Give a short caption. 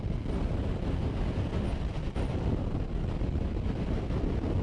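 Steady, heavy wind noise on the microphone at riding speed, over the running of a Kawasaki Ninja 1000's inline-four engine.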